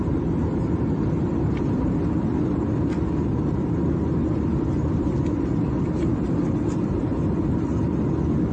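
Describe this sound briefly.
Steady in-flight cabin noise of an Airbus A321-211 (CFM56 engines): a low, even roar of engines and airflow with a faint steady whine. A few brief rustles of magazine pages being turned sit on top.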